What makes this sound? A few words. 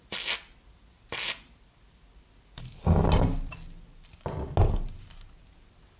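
aerosol spray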